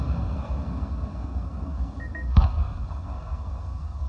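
Aerial firework shell bursting with a single sharp bang about two and a half seconds in, over a steady low background rumble.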